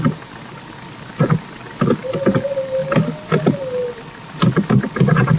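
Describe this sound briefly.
A run of irregular light knocks and clicks.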